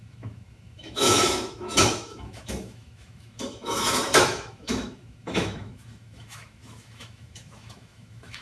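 Framed artwork panel of a hidden TV mount being handled and moved: a series of sliding, rubbing scrapes and knocks, most of them in the first two thirds and dying away about six seconds in.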